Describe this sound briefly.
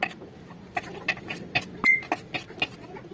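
Kitchen knife slicing a green bell pepper on a wooden cutting board.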